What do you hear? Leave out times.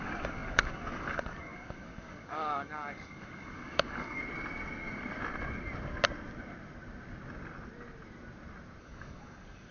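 Vekoma inverted roller coaster train running along its track, heard from on board.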